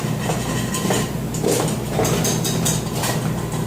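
Light, scattered clicks and knocks of utensils and cookware handled at a stove, over a steady low hum.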